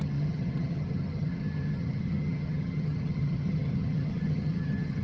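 KC-10 Extender tanker's three turbofan jet engines heard from the runway side as the aircraft rolls along the runway: a steady deep rumble with a faint high turbine whine.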